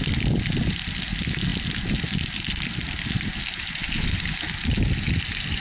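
Pressurised water hissing and crackling as it sprays up in a jet from a field standpipe valve, with wind rumbling unevenly on the microphone.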